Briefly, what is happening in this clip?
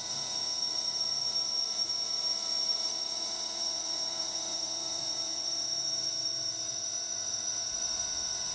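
CNC mill spindle, run by an old BLDC motor, cutting pockets in 6061-T6 aluminum with an end mill under coolant spray. It gives a steady high-pitched whine with hiss.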